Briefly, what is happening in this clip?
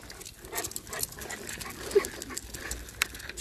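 Dog out on a leash walk: scattered light clicks and scuffs.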